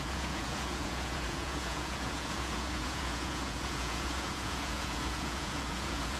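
Steady rushing of a water jet spraying up and splashing down at a pump structure, over a constant low machinery hum.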